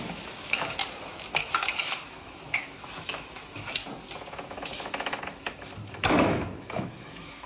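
Irregular metallic clicks and clanks from a submarine's watertight hatch being worked, with a quick rattle about four and a half seconds in and a louder rush about five and a half seconds in.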